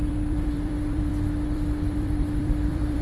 Ambient noise, Outside the community center, Sony PCM D50 + Soundman OKM II
台北市 (Taipei City), 中華民國